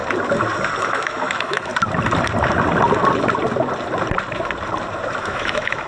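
Underwater sound in shallow water: a steady rush and gurgle of moving water and divers' exhaust bubbles, with many small scattered clicks and crackles. There is one sharp knock a little past the middle.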